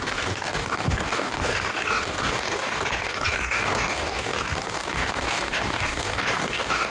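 Outdoor morning ambience with birds chirping over a dense crackle of small ticks, dropping away suddenly near the end.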